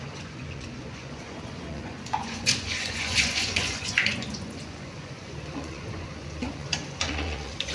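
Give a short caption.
A steel spoon scrapes and clinks against a metal kadhai as a thick onion-garlic masala paste is stirred while it fries.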